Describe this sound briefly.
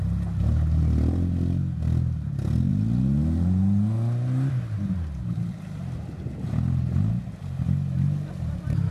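Suzuki SJ-series off-road 4x4's engine revving up and down over and over as it is driven through mud, each rev a rise and fall in pitch.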